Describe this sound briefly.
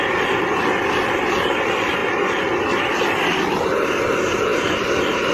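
Handheld gas torch burning steadily with a constant rushing hiss, the burner used to shrink heat-shrink tubing on a medium-voltage cable joint.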